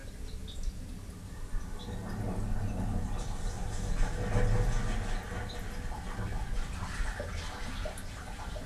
Tallinn, Baltijaam manhole covers - Tallinn, Baltijaam manhole covers (recorded w/ kessu karu)
hidden sounds, miniature omnidirectional microphones pushed through small holes in two manhole covers by an exits to the quais at Tallinns main train station